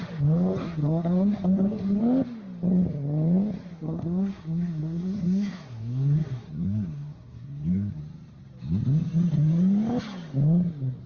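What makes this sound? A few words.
car engine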